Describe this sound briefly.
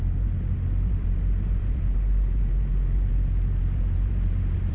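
Heavy diesel engine idling, a loud, steady low drone.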